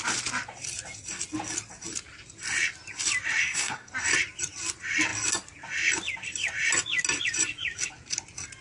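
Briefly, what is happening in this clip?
Fish scales being scraped off against a boti's iron blade: a quick, irregular run of short rasping strokes.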